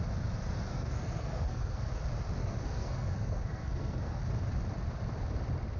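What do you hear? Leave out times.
Steady low rumble of wind and road noise while riding in a moving vehicle through city traffic, without a break.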